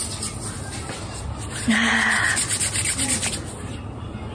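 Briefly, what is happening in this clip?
Soapy hands rubbing together in quick repeated strokes over a steady low hum.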